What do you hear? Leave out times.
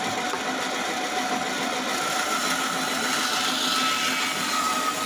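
Bandsaw running steadily, its narrow blade cutting through blocks of wood, with a faint motor hum under the sawing noise.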